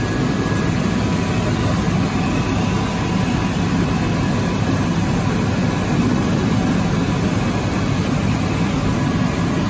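Steady low hum of running factory machinery, with a faint thin tone above it and no distinct strokes or pauses.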